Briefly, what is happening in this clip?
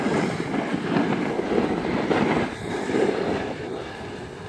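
Scraping, rushing noise of riding down a packed-snow ski slope, with wind buffeting the microphone; it swells and dips in level as the run goes on.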